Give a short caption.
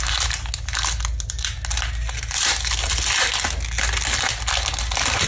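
A foil Pokémon booster pack wrapper being torn open and crinkled by hand: a dense, irregular run of sharp crackles.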